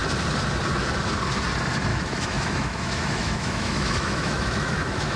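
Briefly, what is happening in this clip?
Steady road noise inside a car's cabin at high speed on the highway: a loud, even rumble of tyres, wind and engine.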